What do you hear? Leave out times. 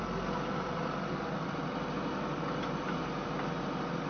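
JCB backhoe loader's diesel engine running steadily.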